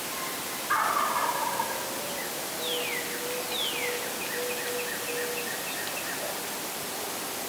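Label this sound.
wild turkey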